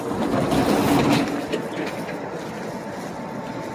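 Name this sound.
vehicle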